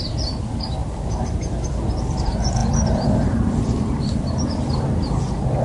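Small birds chirping, short high calls scattered throughout, over a low steady rumble.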